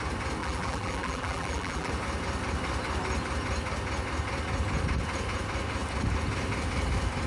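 National 2DM two-cylinder diesel engine running steadily as a narrowboat moves along, with a low, even beat. A few louder low thumps come near the end.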